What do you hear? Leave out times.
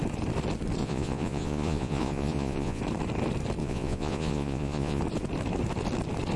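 Triumph Tiger Sport 660 motorcycle cruising at steady highway speed: a steady rush of wind on the microphone with the three-cylinder engine running underneath, holding an even level throughout.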